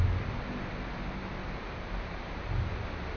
Zhongzheng Bridge, Hualien City - In the bottom of the bridge
In the bottom of the bridge
Binaural recordings
Zoom H4n+ Soundman OKM II